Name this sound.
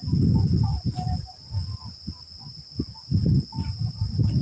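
wind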